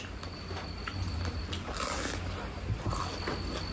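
Close-miked eating sounds of someone chewing big pieces of mutton curry: scattered wet smacks and sharp mouth clicks, a few each second, over a faint steady hum.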